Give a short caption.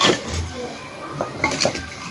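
Split dry firewood sticks knocking and clattering against one another and the clay stove as they are laid into the firebox under a pot. There are a string of sharp separate knocks.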